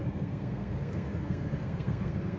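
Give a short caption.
Steady low rumble of a car driving at highway speed, heard from inside the cabin as tyre and engine noise, with a couple of brief louder thumps.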